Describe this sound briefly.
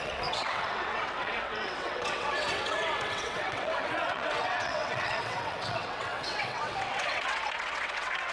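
Basketball game in a gym: a ball dribbling on the hardwood floor, with voices from players and spectators echoing around the hall.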